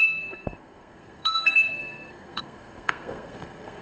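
Mobile phone ringtone: a short, bright chime of a few clear tones, sounding twice about a second and a half apart, then a faint click.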